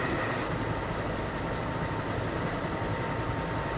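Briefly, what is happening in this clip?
Steady jet aircraft engine noise.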